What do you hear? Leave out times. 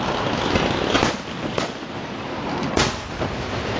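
Fireworks finale.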